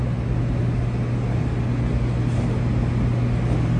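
Steady low machine hum with a faint hiss, unchanging throughout: the background drone of the room's equipment.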